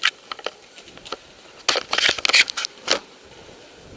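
Airsoft gunfire indoors: a few single sharp cracks, then a rapid burst of clacking shots and hits about two seconds in, and one last crack just after.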